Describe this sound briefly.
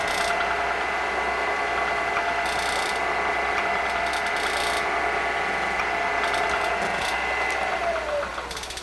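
Milling machine spindle running with a steady gear whine while a countersink cuts into a stainless steel hammer head at about 120 rpm.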